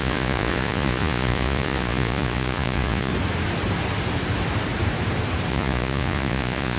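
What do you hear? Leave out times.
Steady hurricane wind blowing without a break, the gusts buffeting the phone's microphone with a low rumble.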